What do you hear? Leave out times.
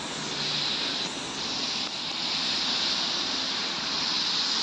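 Street traffic on a wet, slushy road: a steady hiss of tyres on slush from passing cars and a truck as a BKM 321 trolleybus approaches.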